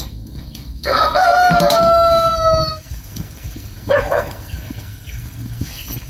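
A rooster crowing once: a long, loud call of about two seconds that holds its pitch and drops slightly at the end, with a sharp knock partway through. About a second later comes a brief, shorter call.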